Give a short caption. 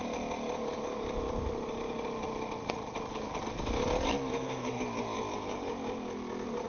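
Yamaha DT200R's two-stroke single-cylinder engine running at steady low revs.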